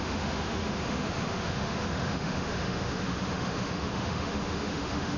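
Large Hyster forklift's engine running steadily under load as it carries a loaded pallet, a constant low drone with no change in pitch.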